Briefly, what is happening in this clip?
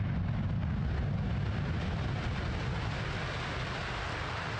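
Airliner engines running loud.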